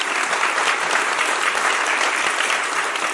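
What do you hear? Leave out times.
A large audience applauding, many hands clapping in a dense, steady patter that is louder than the talk around it.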